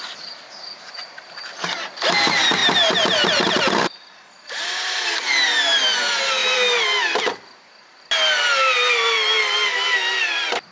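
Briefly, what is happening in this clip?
Power drill working wood in short bursts, its pitch falling as the bit or screw bites.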